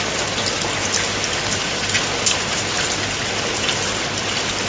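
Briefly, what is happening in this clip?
Steady rain falling on wet stone steps and leafy plants: a dense hiss with many sharp ticks of single drops.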